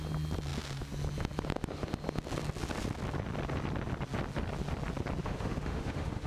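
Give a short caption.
Multirotor drone's electric motors and propellers humming steadily, with wind rush on the onboard microphone.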